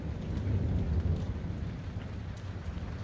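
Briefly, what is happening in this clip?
Thunderstorm: steady heavy rain falling on surfaces with drops ticking, under a continuous low rolling thunder that swells several times.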